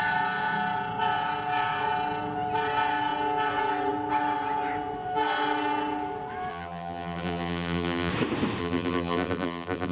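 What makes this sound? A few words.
train horn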